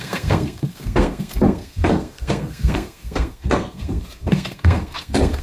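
Irregular knocks and thumps, about a dozen over six seconds, of a person getting up and moving about the room between lines of talk.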